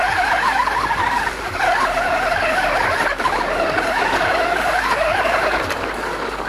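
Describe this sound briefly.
Onboard sound of a radio-controlled monster truck driving: its motor and drivetrain whining steadily, the pitch wavering with throttle and terrain.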